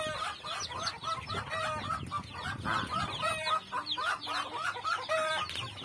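Young chicks peeping: many short, falling chirps overlapping in a continuous chatter.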